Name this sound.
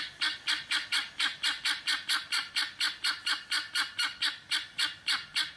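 guineafowl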